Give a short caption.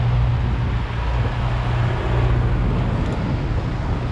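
Semi-truck diesel engine idling steadily with a deep, even hum.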